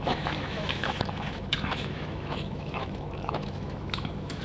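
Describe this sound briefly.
Close-miked chewing and wet mouth sounds of a person eating pork curry and rice by hand, with many small irregular clicks and crackles, over a steady low hum.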